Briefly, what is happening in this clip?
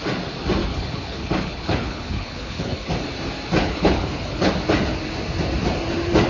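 Tobu 70000 series electric train accelerating away from a station platform: a steady low rumble with wheels clacking over rail joints as the cars pass.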